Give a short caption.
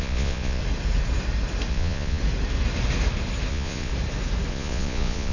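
Freight train of covered hopper cars rolling past close by, a steady low rumble of wheels on rails.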